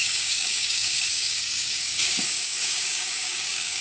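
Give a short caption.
Loud, steady sizzling hiss from a large aluminium cooking pot on a clay stove.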